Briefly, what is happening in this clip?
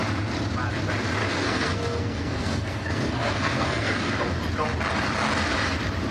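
A pack of dirt-track stock cars running together, many engines blending into one steady, loud drone.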